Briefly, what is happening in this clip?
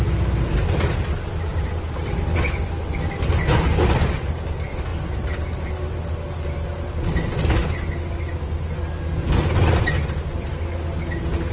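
Interior of an Alexander Dennis Enviro400H MMC hybrid double-decker bus on the move: a steady low rumble with a faint whine that drifts in pitch.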